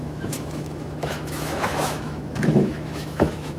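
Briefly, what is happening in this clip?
Large sheets of artwork paper being handled and laid down in a portfolio: faint rustles and a few light taps and clicks, over a low steady hum.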